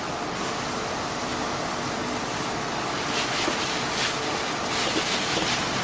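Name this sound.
ladle and wok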